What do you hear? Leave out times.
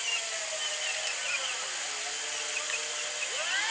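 Makita DHG181 18V cordless heat gun running, its fan blowing hot air onto tool plastic: a steady airy hiss with a thin high whine.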